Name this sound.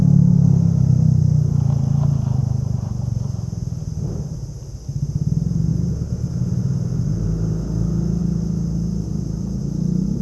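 engine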